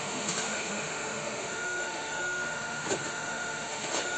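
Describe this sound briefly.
Xiaomi Robot Vacuum E10 running, its motor and brushes making a steady hum with a thin high whine over it. A few short light knocks come through as it works along the skirting board and cabinet base.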